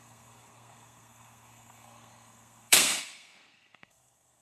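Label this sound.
rifle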